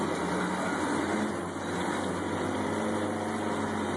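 Fire engine running steadily on the road, heard from inside its cab.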